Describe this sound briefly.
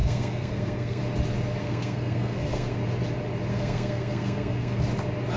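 Steady low hum, with a few faint thumps and swishes from a person doing standing leg kickbacks in ankle weights.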